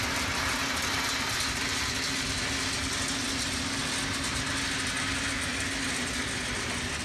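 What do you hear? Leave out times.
Chewy candy production line machinery running: a steady hum under an even hiss that holds without a break.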